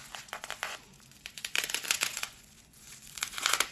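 Plastic bubble wrap around a boxed album crinkling as it is handled and pulled open, in three bursts of rustling.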